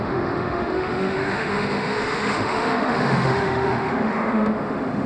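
Several street stock race cars running at speed around an oval track, their engines swelling loudest about three seconds in as the pack passes close by.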